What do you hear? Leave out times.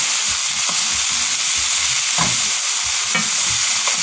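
Sliced carrots, peppers and green beans sizzling steadily in oil in a pan, stirred with a wooden spoon that gives an occasional faint knock against the pan.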